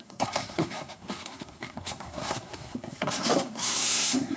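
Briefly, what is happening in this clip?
Handling noise: scattered soft knocks and rubbing.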